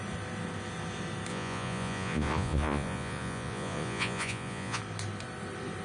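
Water-filled plastic fish bag being handled: a short cluster of knocks and crinkles about two and a half seconds in, then scattered light clicks, over a steady electrical hum.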